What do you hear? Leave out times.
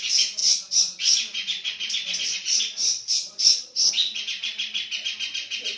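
Caged Horsfield's babbler (pelanduk semak) singing at night.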